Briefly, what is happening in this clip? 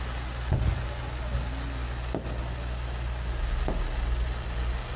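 Fireworks shells bursting in the air.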